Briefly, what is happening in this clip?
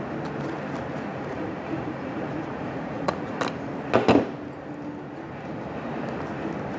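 Utility knife cutting open the seal of a small cardboard diecast-model box: a few sharp clicks and taps from the knife and box.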